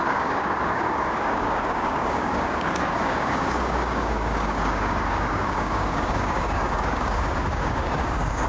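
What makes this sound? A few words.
background noise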